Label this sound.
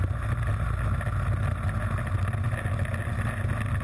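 engine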